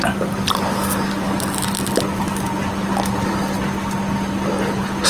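Soldering iron working at a phone battery's protection board, bridging the spot where the fuse was removed: a few faint, scattered small clicks and crackles, the sharpest about two seconds in, over a steady low hum.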